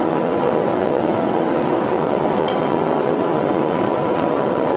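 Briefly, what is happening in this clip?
Propane forge burner running with a loud, steady rush and a thin steady whine.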